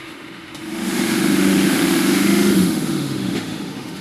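Land Rover Discovery's turbo-diesel engine revving hard for about two seconds as the stuck truck tries to drive out of deep mud, then easing off.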